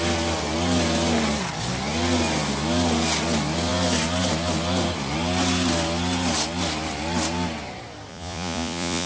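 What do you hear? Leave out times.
Stihl FS 90 R string trimmer's engine running at cutting speed, its pitch wavering up and down as the line cuts through tall weeds.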